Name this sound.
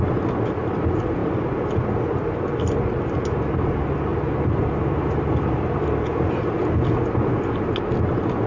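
car interior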